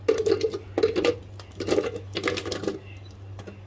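Diced cucumber pieces tipped into an empty plastic blender jar, landing in several bunches of soft knocks and clicks over about three seconds, with a low steady hum underneath.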